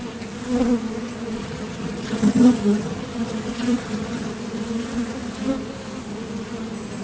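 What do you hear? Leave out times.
Honeybees buzzing around mason-jar honey supers: a continuous wavering hum of many bees, swelling briefly again and again as single bees fly close past.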